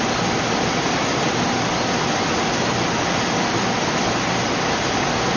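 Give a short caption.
Steady, even hiss of fans and ventilation running in an equipment-filled lab, with a faint steady hum-like tone underneath.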